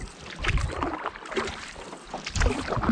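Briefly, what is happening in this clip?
Canoe paddle strokes: water splashing and dripping off the blade with small knocks, as the canoe is paddled. Wind buffets the microphone on and off with a deep rumble.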